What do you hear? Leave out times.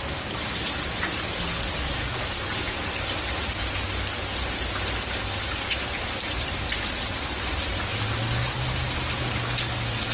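Heavy rain falling steadily, with many individual drops hitting the ground.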